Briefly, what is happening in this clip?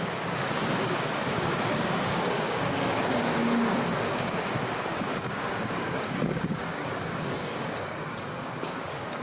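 Urban street ambience: steady traffic noise from the surrounding streets, with faint, indistinct voices of people passing by.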